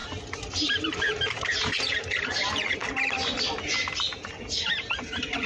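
Several budgerigars chirping and warbling together, a busy stream of short, overlapping calls.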